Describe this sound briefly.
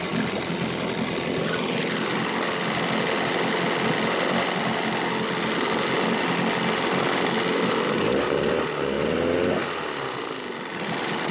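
1976 Johnson 25 HP two-cylinder two-stroke outboard running smoothly with its cowling off.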